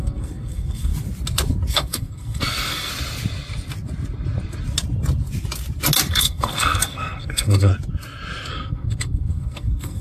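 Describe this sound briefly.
Scraping and clicking of a metal pick tool being worked round rubber coolant hoses and their plastic connectors, with scattered knocks, to free hoses stuck fast to the auxiliary water pump's fittings.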